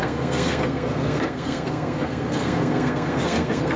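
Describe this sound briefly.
KATO crawler excavator's diesel engine and hydraulics running steadily under working load, heard from the operator's cab as the arm and bucket move, the engine note wavering slightly as the load changes.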